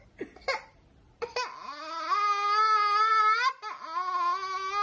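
Toddler girl crying: after a few short sounds in the first second, she breaks into a long, high wail about one and a half seconds in, catches her breath briefly, then wails again.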